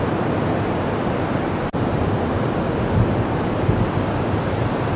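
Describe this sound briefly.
Ocean surf breaking on a beach: a steady rush of waves and wash.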